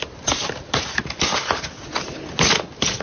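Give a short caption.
A deck of Lunar Nomad oracle cards being shuffled by hand.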